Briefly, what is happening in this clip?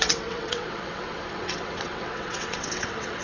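Foil Pokémon booster-pack wrapper crinkling and crackling in the hands as it is opened.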